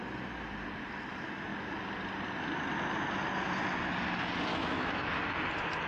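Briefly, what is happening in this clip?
A car driving past on the road.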